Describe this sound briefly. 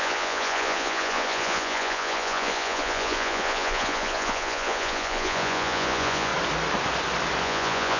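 Small mountain creek rushing over rocks in a shallow cascade: a steady, loud rush of water, its low rumble shifting a couple of times.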